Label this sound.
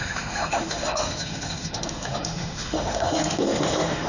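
pouring liquid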